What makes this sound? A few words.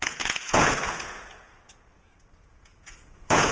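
pistol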